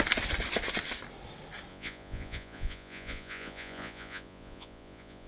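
Scotch egg being rolled by hand through breadcrumbs in a plastic tub: a dry rustling and scraping, loudest in the first second, then fainter scattered rustles and light taps.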